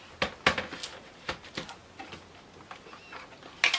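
Plastic Toshiba laptop case being handled and set down on a wooden table: a string of sharp clicks and knocks, then a quick cluster of clicks near the end as the lid is opened.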